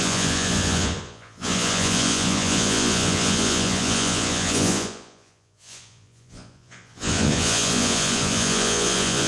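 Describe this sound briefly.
Reciprocating saw running and cutting through a fiberglass bathtub surround.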